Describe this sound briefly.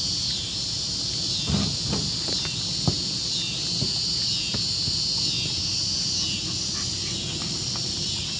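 Steady high-pitched chorus of insects.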